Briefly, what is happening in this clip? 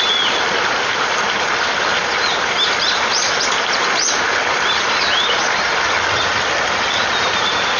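Small songbirds chirping and calling over and over against a steady background hiss.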